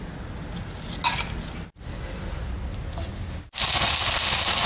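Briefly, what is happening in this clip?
Food frying in a hot pan: loud sizzling in three spells that start and stop abruptly, with lighter clicks and scrapes of cooking utensils in between.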